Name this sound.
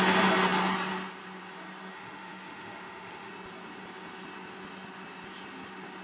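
electric motor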